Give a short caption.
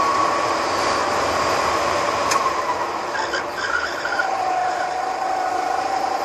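Go-kart engine running at high revs under a hiss of wind noise, heard from on board.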